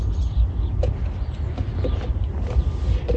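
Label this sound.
ambience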